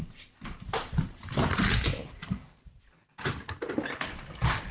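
Irregular knocks and rustling, the handling noise of a phone camera carried by hand.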